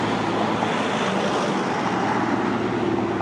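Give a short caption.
Low-floor tram running past over street track and points, the wheels clicking over rail joints.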